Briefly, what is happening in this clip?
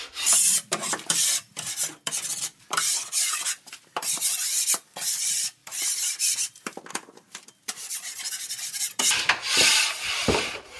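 Metal putty knife drawn across the paper face of drywall in repeated scraping strokes, with a few sharp clicks, checking that the screw heads sit below the surface.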